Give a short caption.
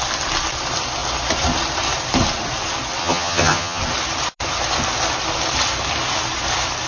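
Sliced pork and vegetables sizzling in a hot oiled wok while a wooden spatula stirs and tosses them, with scattered scrapes and a couple of sharp clicks against the pan.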